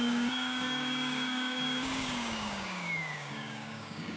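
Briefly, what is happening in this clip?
Electric detail sander with 120-grit paper running at a steady pitch as it sands the edge of a small block of pallet wood.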